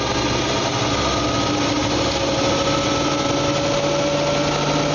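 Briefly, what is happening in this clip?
Siemens Siwamat iQ washing machine running with an empty drum, its motor whine climbing slowly in pitch in long rising glides over a steady low hum, as the drum speeds up.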